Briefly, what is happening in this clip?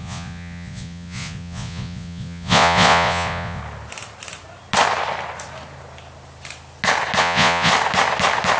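Airsoft guns firing.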